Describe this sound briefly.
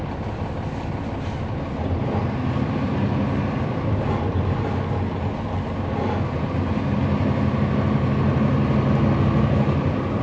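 Interior sound of a 2011 NABI 416.15 transit bus with a Cummins ISL9 diesel engine, running with a steady low drone over road noise.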